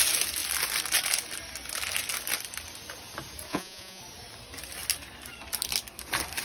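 Plastic wrapping crinkling and cardboard packaging rustling as parts are handled and lifted out of the box, with a few sharp clicks and knocks.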